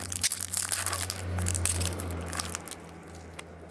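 A foil trading-card pack being torn open and crinkled by hand: a dense run of sharp crackles over the first three seconds, easing off near the end.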